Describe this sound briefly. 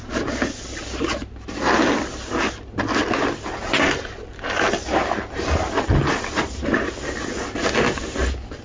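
Packaging and parts of a cordless drill kit being handled during unboxing: rustling, scraping and tearing with sharp clicks and light knocks. The sounds come in two busy stretches with a quieter spell of scattered clicks between them.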